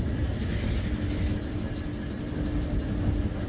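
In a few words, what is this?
steam engine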